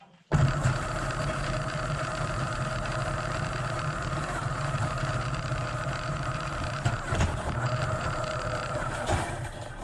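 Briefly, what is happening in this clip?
Electric Eel Model C drain-cleaning machine's electric motor running steadily.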